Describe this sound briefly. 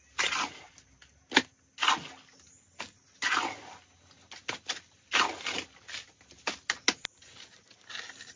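Irregular sharp knocks and taps.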